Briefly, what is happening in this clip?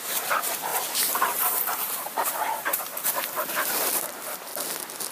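A dog panting close by in quick, short breaths after rough play.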